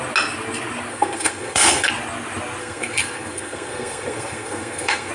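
Steel spoon knocking and clinking against a non-stick kadai while chopped onions are stirred in hot oil, over a steady low sizzle. The clinks come singly every second or so, the loudest about one and a half seconds in, and a quick pair near the end.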